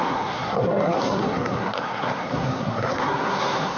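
Ice hockey play: skates scraping on the ice under a steady rink din, with a sharp clack of hockey stick and puck about three-quarters of a second in and a lighter one near two seconds.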